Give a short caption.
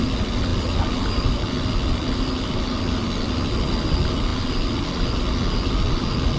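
Steady rolling noise of a bicycle ride: tyres on pavement and wind buffeting a handlebar-mounted camera, giving an even low rumble with no distinct events.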